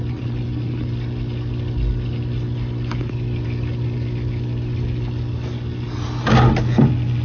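Aquarium water pump humming steadily. About six and a half seconds in come two sharp knocks half a second apart, then a softer one.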